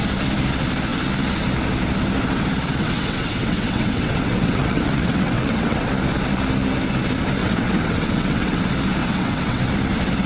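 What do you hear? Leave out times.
AgustaWestland HH-101A Caesar helicopter running on the ground with its rotors turning. Its three turboshaft engines and rotors make a steady, unchanging noise.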